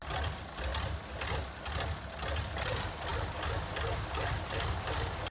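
Massey Ferguson tractor's diesel engine idling with a steady, even pulsing beat. It cuts in abruptly at the start and cuts off abruptly near the end.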